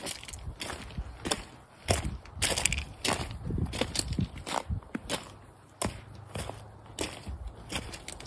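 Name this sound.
footsteps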